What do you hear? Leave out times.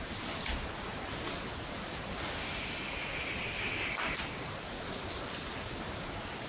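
Insects chirring steadily at a high pitch, faint throughout. Two short faint calls and a few scattered clicks and low thumps come through on top.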